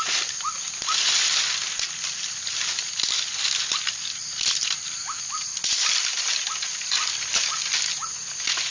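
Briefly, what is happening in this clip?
Dry sticks and twigs rustling, cracking and snapping as they are broken by hand and piled on dry leaves.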